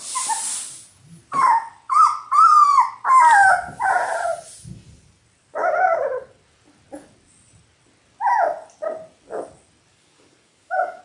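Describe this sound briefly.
Two-and-a-half-week-old Labrador retriever puppies whimpering and squeaking in short, scattered calls with pauses between, some of them sliding in pitch.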